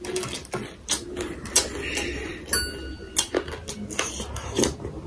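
Close-miked eating sounds: chewing and mouth clicks with scattered small taps. About two and a half seconds in, a metal spoon clinks against a steel bowl and rings briefly.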